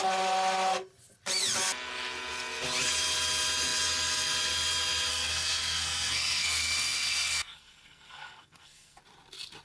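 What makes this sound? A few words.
cordless drill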